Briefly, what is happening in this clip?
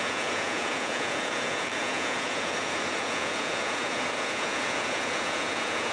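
Steady cockpit noise of an airliner on final approach.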